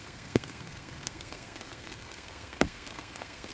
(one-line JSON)
{"title": "Mont-Saint-Guibert, Belgique - Rain in forest", "date": "2016-05-22 21:40:00", "description": "A constant rain is falling since this morning. All is wet everywhere. In the forest, birds are going to sleep, it's quite late now. The rain is falling on maple leaves. Water tricle everywhere.", "latitude": "50.64", "longitude": "4.61", "altitude": "85", "timezone": "Europe/Brussels"}